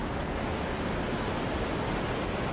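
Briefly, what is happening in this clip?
Waterfall water rushing: a loud, steady, even rush with no breaks.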